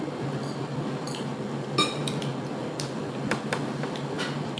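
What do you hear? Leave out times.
Metal spoon and fork clinking and scraping against a ceramic plate while eating, in about eight scattered sharp taps over a steady low hum.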